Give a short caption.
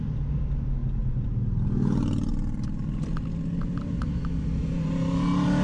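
Vehicle engine and road noise while driving a winding mountain road.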